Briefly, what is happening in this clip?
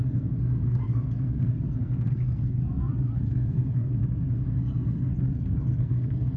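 Steady low drone of an Airbus A330's engines and airflow, heard inside the passenger cabin in flight. It runs loud and unchanging throughout.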